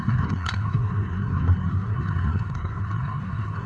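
Cessna light aircraft's piston engine and propeller droning steadily, heard inside the cabin, with one sharp click about half a second in.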